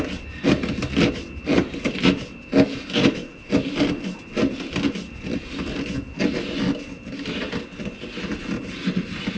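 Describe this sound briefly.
Hands twisting a Bennett trim tab actuator's cylinder body to unscrew it: irregular rubbing and scraping of hands and metal.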